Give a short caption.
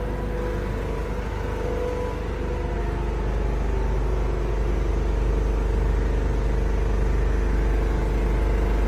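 Richpeace multi-needle high-speed quilting machine running, a steady mechanical din with a deep low hum and a constant whine.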